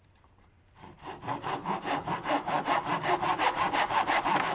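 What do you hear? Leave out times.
Back saw cutting across a wooden block in a plastic miter box.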